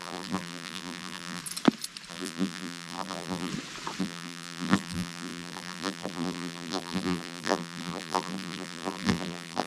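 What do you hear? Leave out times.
A donkey chewing watermelon and cropping grass close to the microphone.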